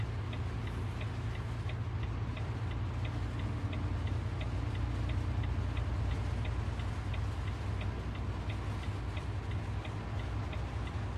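Cabin noise of a vehicle driving on a wet highway: a steady low engine and road rumble with tyre hiss, and a steady fast ticking of about three ticks a second.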